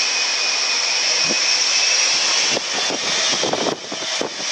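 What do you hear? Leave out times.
Boeing 757 twin turbofan engines whining at taxi power.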